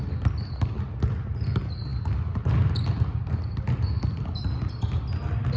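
Several basketballs being dribbled on a hardwood gym floor, a quick irregular run of bounces, with short high squeaks from sneakers on the court scattered throughout.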